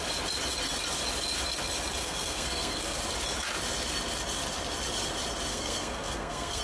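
Coarse granular bonsai soil trickling from a metal soil scoop into a ceramic bonsai pot as a base layer, a steady gritty trickle of grains with one sharper click about three and a half seconds in.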